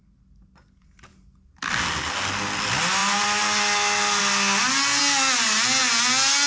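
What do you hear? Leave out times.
Corded oscillating multi-tool with a sharp plunge blade cutting vertical depth cuts into a wooden hull plank.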